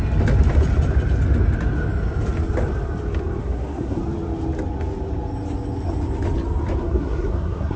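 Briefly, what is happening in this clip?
City bus heard from inside the cabin while it drives: steady engine and road rumble with a drivetrain whine.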